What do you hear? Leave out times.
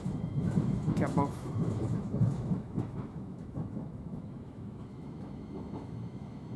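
Inside a moving Thameslink Class 700 electric train: steady low rumble of the wheels on the track.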